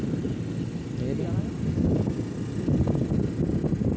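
A person talking indistinctly over the steady low rumble of a moving vehicle.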